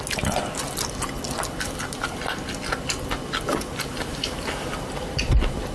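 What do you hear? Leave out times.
Close-miked chewing of spicy stir-fried pork cartilage, with a steady run of wet crackles and crunches as the gristle is bitten through.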